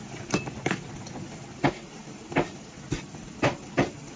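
Kitchen knife cutting through boiled pork and knocking on a bamboo cutting board: a string of sharp knocks at an uneven pace, roughly two a second.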